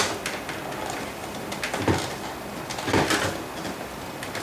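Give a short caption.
Hard plastic parts of a Barbie vacation house clicking and knocking as they are unclipped and handled, in scattered bursts.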